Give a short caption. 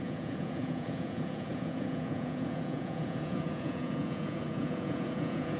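John Deere S780 combine with a 40-foot HD40R hinge draper header harvesting wheat: steady engine and threshing drone with a steady hum, growing gradually louder as the machine comes closer.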